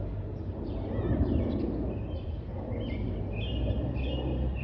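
Distant low rumble of a departing Boeing 737-800's CFM56 jet engines climbing out high overhead, with birds chirping: a few short falling chirps early, then higher trilled notes from about three seconds in.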